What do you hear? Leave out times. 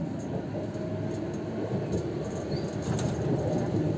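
Konstal 105Na tram set running on track.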